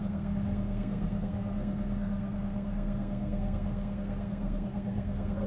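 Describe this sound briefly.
Steady low hum of a running motor, unchanging in pitch and level.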